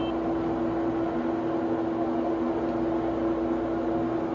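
Steady machine hum at one fixed pitch over a soft even hiss, unchanging throughout.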